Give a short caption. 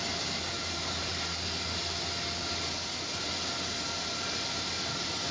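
Tissue converting machinery running in a factory: a loud, steady din of motors and conveyors with several constant whining tones.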